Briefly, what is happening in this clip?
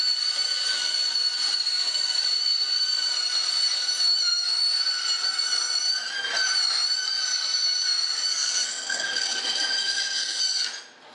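Band saw cutting through a sheet of thin plywood, giving a loud, steady high-pitched whine.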